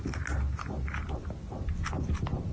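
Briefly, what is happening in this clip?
Domestic cat licking at the open neck of a small plastic bottle.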